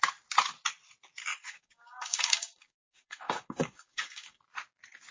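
White paperboard retail box being opened and handled by hand: irregular scrapes, clicks and rustles of the cardboard flaps. There is a longer rustle about two and a half seconds in and a couple of duller knocks a second later.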